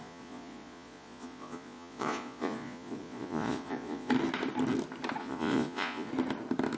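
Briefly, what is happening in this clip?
Small clicks and scratching of a screwdriver and hands working a screw into the plastic rear suspension parts of a scale model car.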